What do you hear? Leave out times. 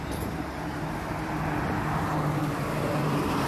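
City bus engine running as the bus drives off past the camera, over steady street traffic noise.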